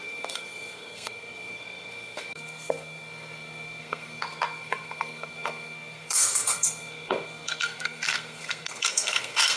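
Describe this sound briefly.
Metal drill parts and a screwdriver being handled during reassembly of an electric drill's gear housing: scattered light clicks, taps and clinks of metal on metal and on the workbench.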